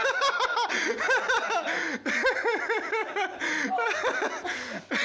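Women laughing hard without a break: rapid high-pitched cackles and giggles with breathy gasps between them.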